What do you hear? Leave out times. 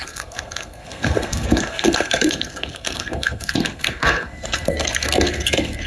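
A dog crunching and chewing dry kibble.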